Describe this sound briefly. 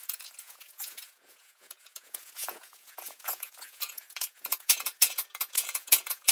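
Steel bench vise being worked to clamp small hardened rebar slivers: rapid metallic clicking and rattling of the handle and jaws.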